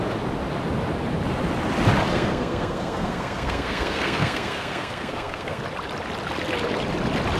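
Surf washing in over the sand at the water's edge, a steady noisy wash, with a few gusts of wind hitting the microphone.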